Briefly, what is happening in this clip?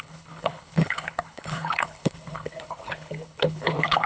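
Water sloshing and bubbling around an action camera held underwater, heard muffled through the camera, with scattered clicks and crackles over a steady low hum.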